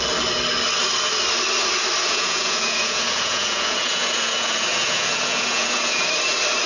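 Hole-saw tube notcher cutting a notch in a 6061 aluminium tube: a steady machine drone with a high whine from the saw teeth in the metal.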